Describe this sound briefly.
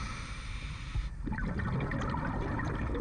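Scuba diver breathing through a regulator underwater.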